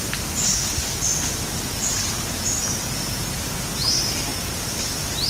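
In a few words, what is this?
bird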